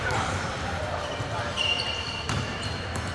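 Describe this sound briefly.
A basketball bouncing on a hardwood gym floor, a few separate knocks, with short high sneaker squeaks and chatter echoing in a large hall.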